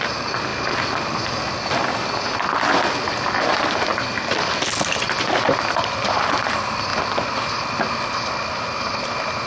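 Footsteps and scuffing on gravel, a cluster of short irregular crunches and clicks in the middle, over faint steady high insect chirring.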